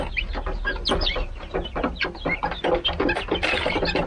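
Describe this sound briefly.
Young 45-day-old Golden Laced Polish chickens clucking as they peck at gravel, over a steady patter of small clicks.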